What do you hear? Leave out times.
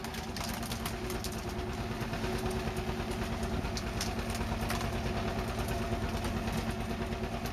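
Fishing boat's engine running steadily.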